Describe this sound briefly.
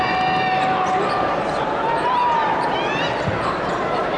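Arena crowd chatter during basketball play, with sneakers squeaking on the hardwood court several times and a basketball bouncing.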